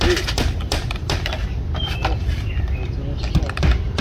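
A series of sharp knocks and taps, two or three a second in short runs, with the loudest cluster near the end, over a steady low rumble.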